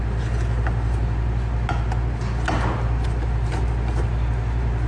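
Silicone spatula stirring and scraping a thick cooked flour-and-water paste (tangzhong) around a granite-coated nonstick pan, with a few light knocks against the pan, over a steady low hum.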